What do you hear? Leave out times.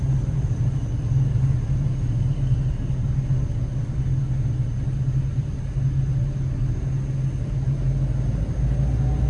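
A car's engine and road noise heard from inside the cabin while driving: a steady low rumble that holds an even level throughout.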